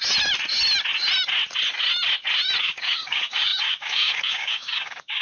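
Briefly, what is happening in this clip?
Chao chảo bulbul distress calls: a loud, dense stream of rapid, shrill repeated notes with a few brief breaks, played as a lure for trapping birds.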